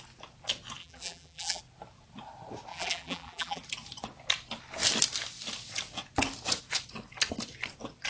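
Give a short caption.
Close-up crunching and chewing of crispy fried chicken breading, with many short crisp bites and chews.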